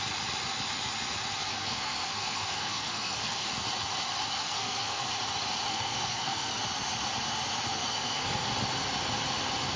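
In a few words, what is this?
RC car motor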